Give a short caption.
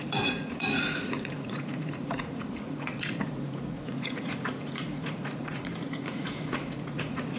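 A metal spoon scraping and clinking against a plate as it gathers up leftover rice and curry.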